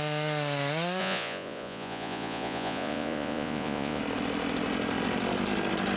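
Stihl MS 661 C two-stroke chainsaw cutting through a large oak log under load, its pitch wavering slightly, rising briefly about a second in, then falling away. After that a quieter, steady engine hum continues, slowly getting louder.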